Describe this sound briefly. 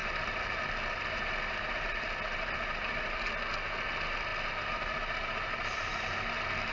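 Steady, unchanging engine drone from a radio-controlled model truck.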